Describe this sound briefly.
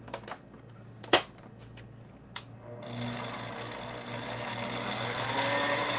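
A few light clicks and one sharp knock.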